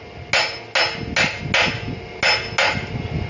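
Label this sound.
hammer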